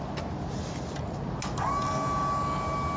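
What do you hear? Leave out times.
A click.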